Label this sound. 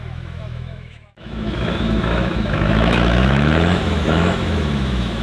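4x4 engine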